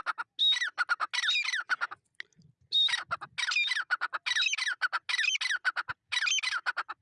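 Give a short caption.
Male grey francolin (teetar) calling.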